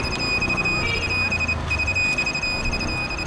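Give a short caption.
Handheld satellite finder meter beeping: a rapid, continuous high-pitched pulsing tone over a low rumble. The tone signals that the meter has locked onto the DSTV satellite signal.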